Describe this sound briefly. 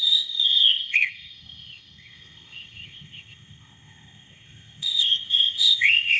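Oriental magpie-robin singing.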